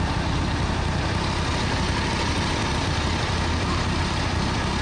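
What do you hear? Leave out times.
Honda CBR1100XX Super Blackbird's inline-four engine idling steadily in neutral.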